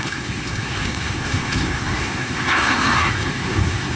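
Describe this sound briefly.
Plastic bag crinkling and scissors snipping as the plastic string tying the cover bag around a croton cutting is cut and loosened: a few short rustles and sharp clicks.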